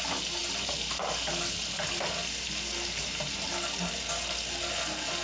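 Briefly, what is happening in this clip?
Tortilla frying in butter in a pan, a steady sizzle, with a few sharp clicks scattered through.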